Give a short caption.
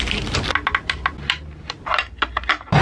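Close-miked unboxing sounds.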